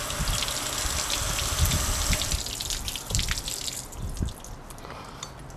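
Garden hose spray nozzle spraying water onto a gas grill, a steady hiss with splashing that stops about three and a half seconds in, leaving water dripping and splattering. A few low thumps come through in the middle.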